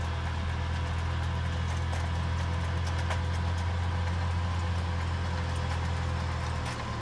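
Tractor engine running steadily under load as it drives a Brevi power harrow through the soil: a deep, even drone with a faint steady whine above it. There are a few sharp ticks.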